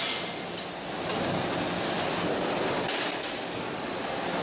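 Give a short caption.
Forging-line machinery running with a steady din, broken by several heavy, irregularly spaced metal blows that ring on afterwards.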